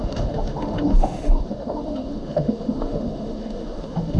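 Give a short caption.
Scuba regulator breathing underwater.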